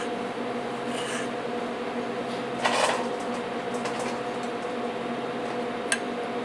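A chef's knife slicing through halved stone fruit on a wooden cutting board: a few soft slicing swishes, one louder cut about two and a half seconds in, and a sharp tap of the blade on the board about five and a half seconds in, over a steady background hum.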